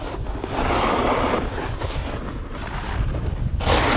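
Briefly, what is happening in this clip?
Wind buffeting an action camera's microphone while riding fast downhill.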